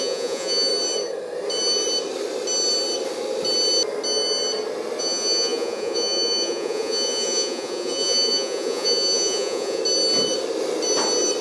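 Reversing beeper of an RC model IVECO 8x8 truck's sound module, beeping at an even rate of about three beeps every two seconds while the truck drives backward. Under it runs a steady hum from the truck.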